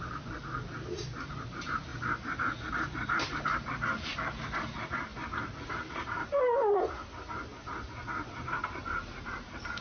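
A Siberian husky panting quickly and steadily, about four breaths a second. About two-thirds of the way in, a newborn husky puppy gives one loud squeal that falls in pitch and lasts about half a second.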